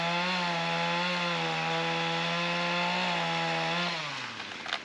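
Cordless electric chainsaw motor running at a steady pitch, then released about four seconds in so that it winds down with a falling whine and stops.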